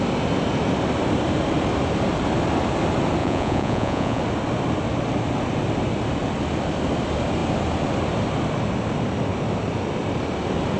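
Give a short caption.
Steady wind rush over an action camera's microphone on a motorcycle leaning through curves at about 35–40 mph, with a low engine note underneath.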